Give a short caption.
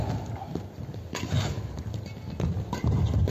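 Badminton rackets striking a shuttlecock in a doubles rally.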